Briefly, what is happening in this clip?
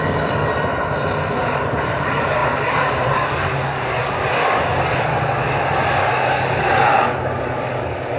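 Boeing 757-200 jet engines during the landing rollout. The engine noise swells as the airliner nears and passes, with whining tones that fall in pitch.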